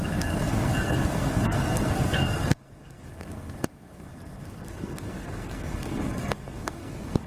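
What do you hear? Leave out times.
A train horn's chord sounds over the low rumble of a train.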